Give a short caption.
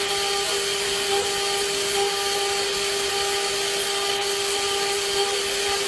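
CNC engraving machine's spindle running with a steady whine while its cutter mills a circular groove in a workpiece, with a hiss of cutting throughout.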